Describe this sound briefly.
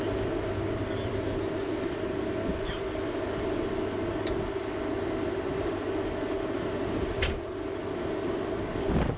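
Diesel engine idling steadily at a constant speed.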